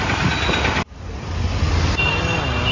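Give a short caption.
Street traffic noise: vehicles running on a busy road, with voices in the background.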